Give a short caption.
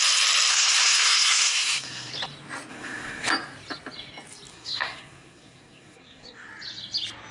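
Angle grinder with a thin cutting disc cutting into a steel Damascus knife blade held in a vise.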